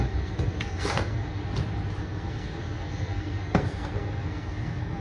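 A few light knocks and taps as a tablet and its cardboard box are handled on a table, the sharpest near the start and just before four seconds in. A steady low hum runs underneath.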